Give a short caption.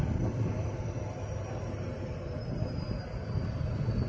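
Six-wheeled off-road trial truck's diesel engine running steadily as the truck crawls over a dirt crest, a deep continuous drone. A faint high whine slowly falls in pitch.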